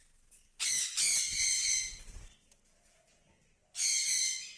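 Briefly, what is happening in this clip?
Sun conures calling in three loud, high-pitched bouts.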